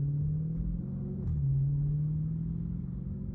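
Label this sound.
car engine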